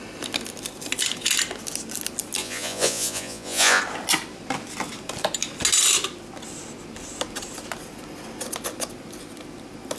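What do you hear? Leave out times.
Hands handling and opening a cardboard retail box in a clear plastic sleeve, with a utility knife: scattered clicks, taps and short rustles of plastic and card.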